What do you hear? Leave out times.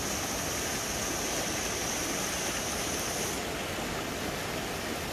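A creek running high, its whitewater rushing over rocks and past a concrete wall.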